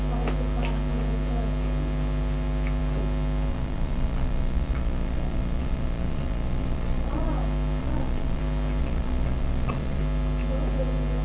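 A steady low electrical hum, with one faint click near the end.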